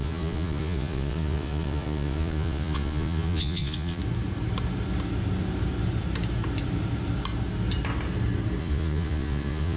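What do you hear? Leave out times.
Steady low machinery hum and rumble, with a few light metal clinks as a replacement Bell & Gossett circulator pump motor is worked by hand onto the pump's bearing assembly.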